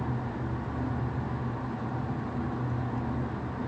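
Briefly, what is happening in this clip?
Steady low machine hum with a rumbling noise, unchanging throughout.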